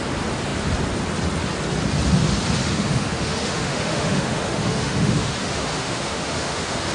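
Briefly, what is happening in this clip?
Heavy rain falling steadily.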